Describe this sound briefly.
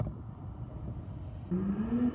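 Performance car engines revving hard as cars pull away one after another, each engine note climbing and dropping back with the gear changes.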